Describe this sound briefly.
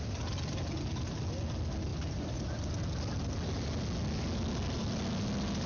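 Motorcycles, many of them Harley-Davidson V-twins, riding past close by one after another, engines loud and steady with a few revs.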